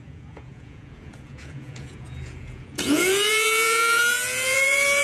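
Rewound Oster blender universal motor switched on about halfway through. It spins up with a quickly rising whine that keeps climbing slowly into a loud, steady high-pitched whine. Its brush leads have just been swapped to reverse its rotation.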